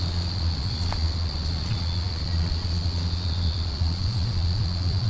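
Crickets chirring in a steady, unbroken chorus on one high even pitch, over a low steady hum.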